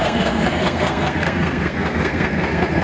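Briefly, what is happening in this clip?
The V16 four-stroke ALCO DL560C diesel engine of an Indian Railways WDG3A locomotive chugging hard under load as it hauls a passenger train past.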